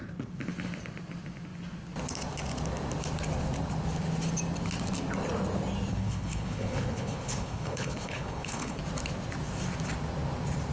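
A sharp knock and a quick run of small clicks as a small antique brass fishing reel is set down. Then a knife blade works a bamboo garden cane, scraping with scattered sharp clicks and cracks, over a steady low hum.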